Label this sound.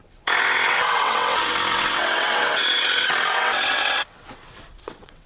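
power tool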